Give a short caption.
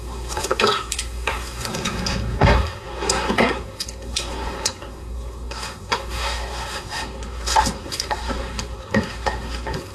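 Cooking utensils handled at a frying pan: a spatula and metal tongs clicking, tapping and scraping against a nonstick pan in an irregular run.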